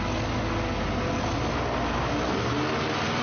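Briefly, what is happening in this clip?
Airboat engine and propeller running loudly, the engine note rising and falling as it revs up and eases off a few times.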